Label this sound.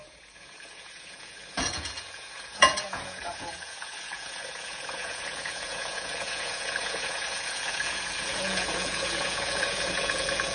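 boiling water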